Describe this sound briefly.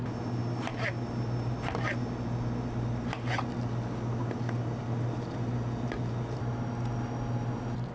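Steady low hum of kitchen equipment.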